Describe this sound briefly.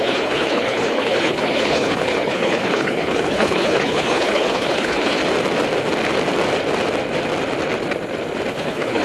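Steady rushing of wind on a camera microphone mounted on a mountain bike, mixed with the rumble of knobby tyres rolling over a dirt and gravel trail.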